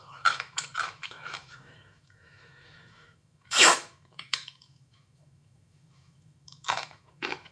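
A person chewing microwaved broccoli with wet, crunchy mouth clicks in two spells, and a short loud rush of breath about three and a half seconds in.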